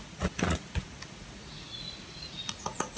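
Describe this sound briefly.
Varied tit hammering a sunflower seed with its bill as it holds the seed on a metal railing.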